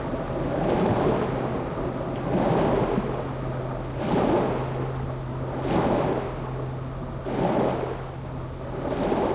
The sound of ripples and of a motorboat passing by. Recorded by me on a Tascam DR-05 in France in 2021.
bateau, boat, cote, engine, moteur, motor, motorboat, ripple, river, riviere, shore, vague, vaguelette, water, wave, wavelet, waves, yacht